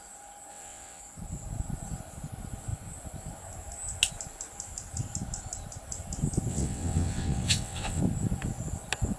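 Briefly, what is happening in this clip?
Insects chirping steadily, high-pitched, over a faint steady hum.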